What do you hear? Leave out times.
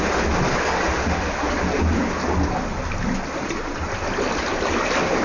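Steady rushing noise of water and wind, with irregular low rumbles.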